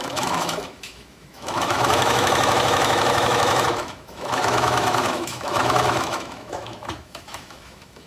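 Electric sewing machine stitching a zip onto fabric with a straight stitch, running in stop-start bursts: a short run, a longer run of about two seconds, then two shorter runs before it stops about six and a half seconds in.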